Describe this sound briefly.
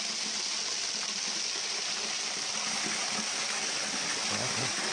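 Small waterfall pouring off a rock ledge into a shallow stony pool: a loud, steady rush and splash of falling water.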